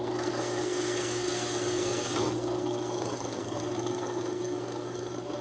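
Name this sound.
drill press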